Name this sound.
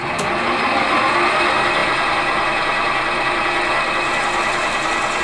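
metal lathe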